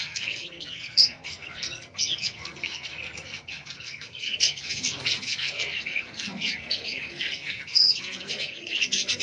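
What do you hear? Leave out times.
Many caged birds chirping and calling at once in a dense, unbroken chatter.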